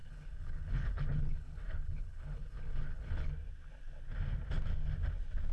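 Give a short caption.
Strong wind buffeting an action camera's microphone: a loud, gusting low rumble.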